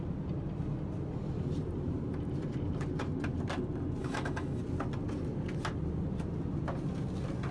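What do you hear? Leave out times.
Steady low roar of an airliner cabin in flight, heard inside the lavatory. It is broken by scattered light clicks and knocks of handling.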